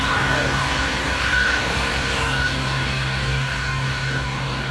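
A motor vehicle engine idling close by: a steady low rumble.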